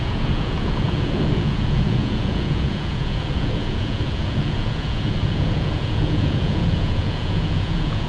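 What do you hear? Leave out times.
Four-engine Airbus A380 jetliner flying overhead: a steady, low jet rumble.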